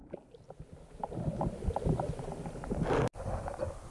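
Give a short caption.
Lake water sloshing and gurgling around a camera held just under the surface, muffled, with many small ticks and knocks.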